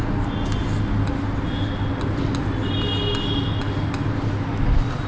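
Chalk writing on a blackboard, heard as faint taps and a few short squeaks over a steady background hum.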